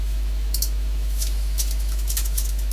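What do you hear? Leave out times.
Computer keyboard keystrokes and mouse clicks, scattered and irregular.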